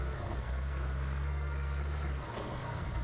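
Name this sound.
tractor engine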